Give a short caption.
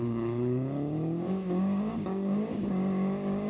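Two rally cars at full throttle in turn, engine revs rising and dropping sharply at each gear change.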